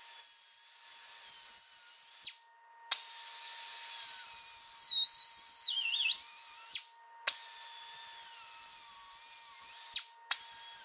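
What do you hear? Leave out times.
Pneumatic cutoff wheel cutting into the steel inner race of a tapered roller differential side bearing, in four runs with short breaks. The high whine drops in pitch as the wheel bites into the race and rises again as it eases off. The cut scores the press-fit race so it can be cracked off with a chisel.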